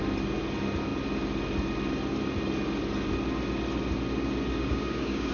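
Kubota B2601 compact tractor's three-cylinder diesel engine running steadily under load as it pulls a landscape rake through snow over gravel.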